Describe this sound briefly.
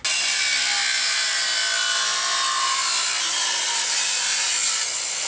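Angle grinder cutting into steel.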